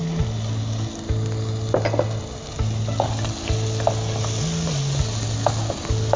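Koi fish curry masala sizzling in a pot while a wooden spatula stirs it, with a few sharp taps of the spatula against the pot.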